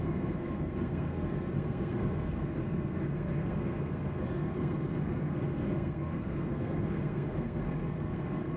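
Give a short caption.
Jet airliner in flight, heard inside the passenger cabin: a steady low rumble of engine and airflow noise with a faint even hum above it.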